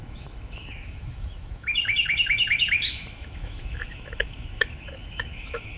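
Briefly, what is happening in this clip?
Small songbirds singing: short chirping phrases and rapid trills.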